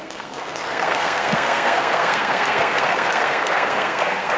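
Large audience applauding in a theatre hall, swelling over the first second or so and tapering off near the end.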